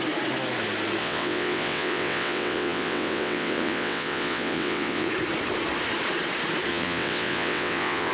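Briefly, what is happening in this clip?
Miniature railway train hauled by a miniature BR class 37 locomotive running steadily along the track: continuous rumble and clatter of the wheels on the rails.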